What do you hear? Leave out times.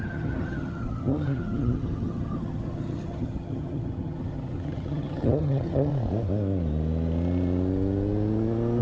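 Motorcycle engine on the move with wind rush over the microphone.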